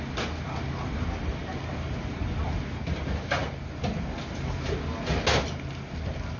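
Black plastic food trays clicking and knocking as boiled shrimp are laid into them by gloved hands, over a steady low hum. A sharp click about five and a half seconds in is the loudest.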